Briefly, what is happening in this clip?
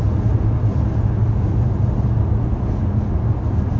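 Steady low rumble of a car driving, road and engine noise holding an even level.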